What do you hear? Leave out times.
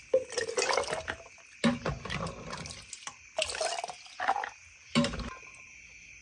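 Hot peanut-boiling liquid poured and dripping into canning jars in several short splashes, each starting with a knock, one pour rising slightly in pitch.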